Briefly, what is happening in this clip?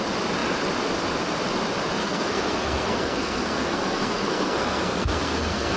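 Small mountain stream rushing and splashing over rocks in little cascades, a steady even rush of water.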